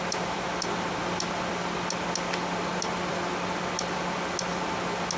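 Typing on an iPod touch's on-screen keyboard: about ten short, sharp clicks at an uneven pace, one per key press, over a faint steady hum.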